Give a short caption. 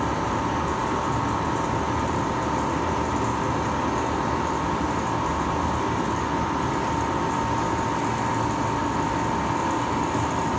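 Computerized single-needle frame quilting machine running: a steady mechanical whir with a constant high hum.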